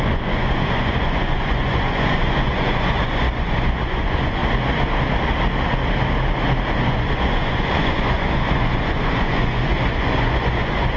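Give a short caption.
Vertical wind tunnel running at flying speed: loud, steady rushing air through the flight chamber with a strong low rumble underneath, unchanging throughout.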